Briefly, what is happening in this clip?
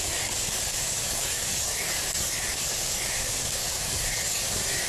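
Onions frying in hot ghee in a kadhai, a steady sizzle, with a few light clicks.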